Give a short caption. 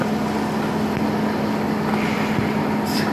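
Steady low room hum from running appliances.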